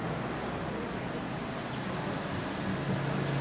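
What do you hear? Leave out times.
Street traffic: motor scooters, cars and vans passing.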